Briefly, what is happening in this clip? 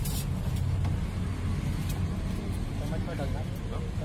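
Street ambience: a steady low traffic rumble.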